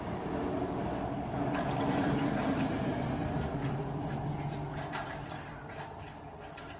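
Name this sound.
draining fluid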